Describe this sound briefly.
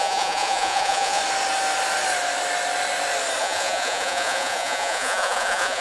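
DeWalt sliding miter saw (chop saw) with an old blade cutting through a dry, dense black locust fence post.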